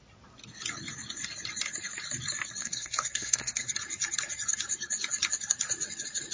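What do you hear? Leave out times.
Miniature wire whisk beating an egg in a small ceramic bowl.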